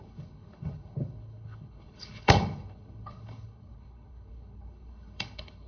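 Knocks and slaps of a large hardcover picture book being handled by a baby monkey: a couple of light knocks about half a second in, one sharp loud slap about two seconds in, and another knock about five seconds in.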